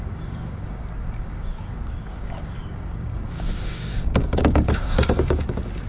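Kayak paddling: a splash of the paddle blade about three and a half seconds in, then a cluster of sharp knocks and clatter on the kayak, over a steady low wind rumble.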